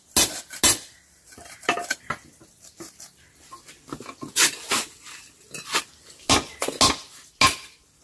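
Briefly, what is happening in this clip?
Bricklaying: a run of sharp taps and clinks as a steel trowel and fired clay bricks knock together while the bricks are set in mortar.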